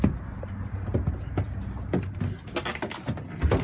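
Knocks, bumps and clattering handling noise from someone climbing aboard a sailboat and down through the cabin hatch, busiest about three seconds in. A steady low rumble underneath stops near the end as he gets below deck.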